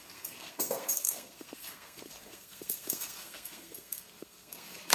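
Newfoundland dog sniffing and nosing among small cardboard boxes while searching for a birch scent: a run of short sniffs and small knocks, with one louder short burst near the end.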